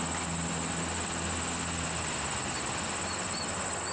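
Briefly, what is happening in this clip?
Steady, high-pitched insect chorus that runs on throughout, with a faint low diesel locomotive engine hum under it that comes and goes.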